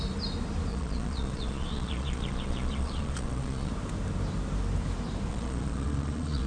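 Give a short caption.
Garden ambience: a low steady insect buzz.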